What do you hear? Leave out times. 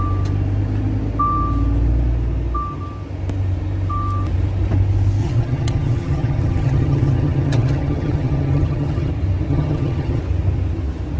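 Truck running along a rough road, heard from inside the cab: a steady low engine and road rumble.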